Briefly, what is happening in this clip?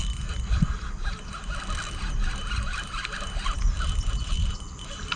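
Fishing reel being cranked with a fine mechanical clicking as a crappie is reeled in to the bank, over a steady low rumble.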